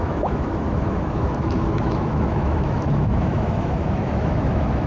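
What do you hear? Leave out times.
Water splashing and gurgling as a crowd of koi churn and break the surface, with a steady low rumble underneath.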